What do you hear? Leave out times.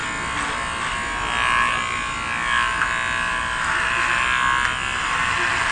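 Cordless electric hair clipper buzzing steadily as it shaves a head down to the scalp, with a few light clicks.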